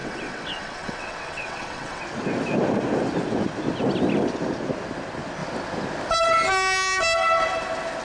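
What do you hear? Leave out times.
Narrow-gauge train sounding its horn at a level crossing.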